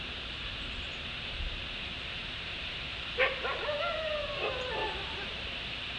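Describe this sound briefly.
Wolves howling in two bouts.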